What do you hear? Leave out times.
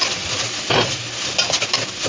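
Wooden spoon stirring and tossing fried rice in a pot.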